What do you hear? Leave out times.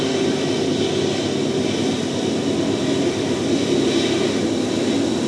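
A freight train passing, hauled by BNSF diesel-electric locomotives.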